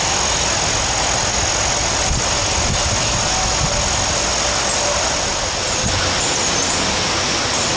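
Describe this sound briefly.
Outdoor insect chorus.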